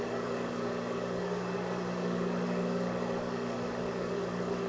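Steady electrical hum made of a few even low tones over a faint hiss, unchanging throughout.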